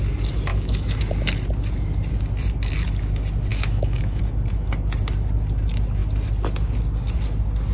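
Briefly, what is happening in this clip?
Small metal scraper blade scratching and clicking against a steel truck bed while old vinyl decal lettering is lifted and peeled off, in irregular short strokes over a steady low hum.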